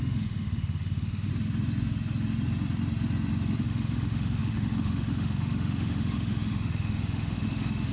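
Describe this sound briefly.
Small petrol engine of a 7¼-inch gauge 0-6-0 miniature locomotive running steadily as it slowly hauls a loaded flat wagon.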